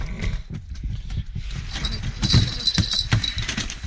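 A freshly landed burbot flopping on the plywood floor of an ice hut: irregular slaps, thumps and knocks, with rustling as people move out of its way.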